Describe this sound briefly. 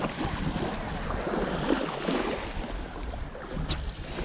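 Strong wind buffeting the microphone over the wash of surf breaking on the beach.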